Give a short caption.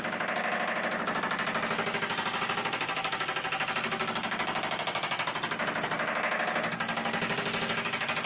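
Power hammer pounding an 18-gauge sheet-metal panel in a fast, continuous rattle of strokes as the metal is shrunk.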